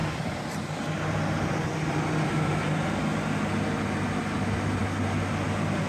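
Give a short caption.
2004 Ford F-150's engine idling steadily with a low, even hum.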